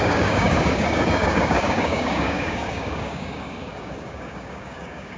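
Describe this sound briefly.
A train passing by on the track.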